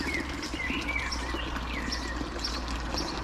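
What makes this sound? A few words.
fountain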